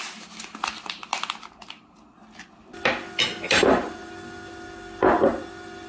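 A metal spoon scraping and clinking in a ceramic mug as coconut flakes are spooned in, with many small clicks and scrapes. In the second half come four loud sharp knocks of ceramic and metal, the loudest two near the end, over a faint steady hum.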